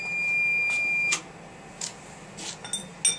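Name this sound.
test instrument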